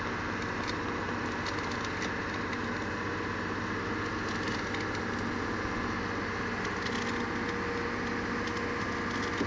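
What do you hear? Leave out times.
A jeepney's engine running steadily as it climbs a rough road, with rattling.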